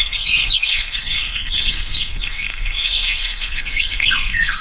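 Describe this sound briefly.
Common blackbird singing a few loud, fluty notes over a steady low background noise.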